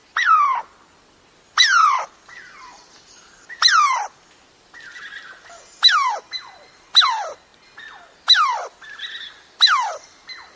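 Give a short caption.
Squirrel calling.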